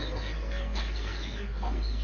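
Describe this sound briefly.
Chickens clucking and cheeping, many short falling calls in quick succession, over scattered knocks and rubbing as an old bicycle tyre is worked off its rim by hand.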